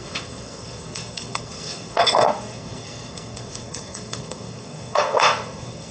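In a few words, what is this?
glass bowls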